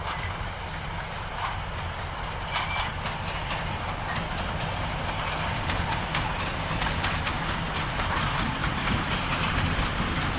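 Narrow-gauge train hauled by diesel-electric locomotives rolling by: a steady low engine rumble with the wheels clicking over the rails, slowly growing louder.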